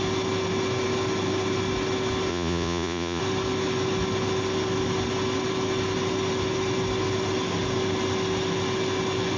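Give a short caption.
Steady hum of a running motor with one constant tone, like a room fan or appliance.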